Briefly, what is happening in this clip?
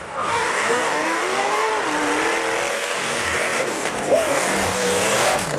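Rock-crawler buggy's engine revving hard over and over, its pitch rising and falling, as it climbs a steep rocky hill.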